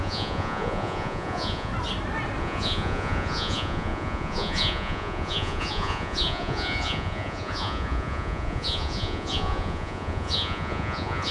Ramenskoye - A nice day.
Childrens play, Sparrows chirp, Wind noise.